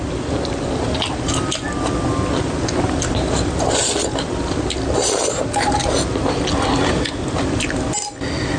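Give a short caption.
Noodles being slurped from a bowl of bún bò, about seven short, loud, hissing slurps, with chewing and small wet mouth clicks between them.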